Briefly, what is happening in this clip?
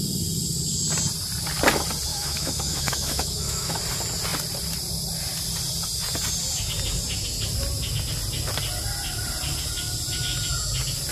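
A steady insect chorus, a continuous high shrill drone of crickets, over a low rumble.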